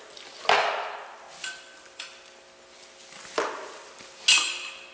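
Bent metal tube pieces of a play-set handle knocking and clanking as their ends are forced together: three sharp clanks with a short ring, the loudest about half a second in and two more near the end, with a few light clicks between.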